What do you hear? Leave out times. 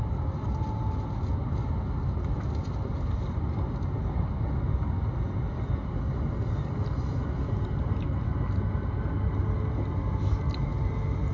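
Cabin noise of an E7-series Shinkansen accelerating: a steady low rumble and rush, with a faint motor whine slowly rising in pitch.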